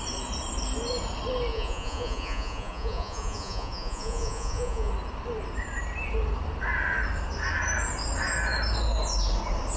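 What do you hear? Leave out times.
Birds calling in riverside trees.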